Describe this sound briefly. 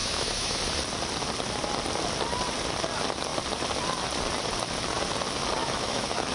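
Heavy rain pouring onto a paved road, a steady hiss of rain on the surface.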